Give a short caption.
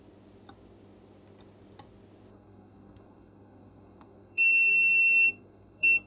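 Multimeter continuity beeper sounding a steady high beep each time the probe touches pads that are shorted to ground.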